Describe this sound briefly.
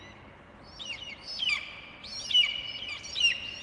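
Eagle calling.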